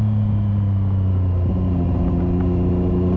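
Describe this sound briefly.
Triumph Street Triple RS's 765 cc inline-three engine running at low revs as the bike rolls slowly, its note rising and falling with the throttle.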